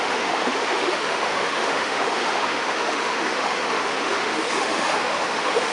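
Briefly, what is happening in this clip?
Shallow stream running over rocks, a steady, unbroken sound of flowing water.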